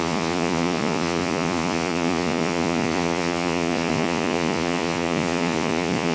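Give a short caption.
Whitewater rapids of a fast river rushing over boulders: a steady, unbroken rush of water, fuller in the low-middle range.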